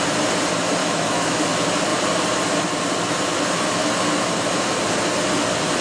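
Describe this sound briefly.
Northwood Machine 3-axis CNC stone machining center running, its head traversing along the gantry bridge.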